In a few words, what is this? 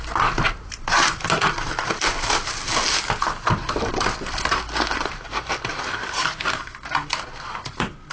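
card packs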